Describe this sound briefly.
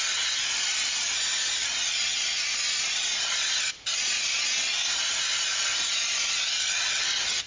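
Aerosol brake cleaner spraying onto a rear drum brake assembly.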